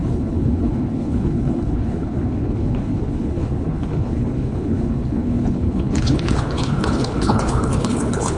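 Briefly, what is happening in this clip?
Rabbit chewing grapes close to the microphone.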